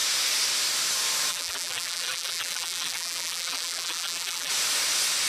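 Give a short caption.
Pere Marquette 1225, a 2-8-4 Berkshire steam locomotive, with steam hissing steadily from its open cylinder drain cocks.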